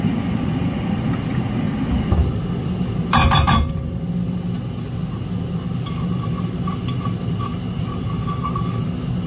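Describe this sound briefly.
Tomato paste frying in hot oil in a nonstick pan, with a wooden spoon stirring and scraping.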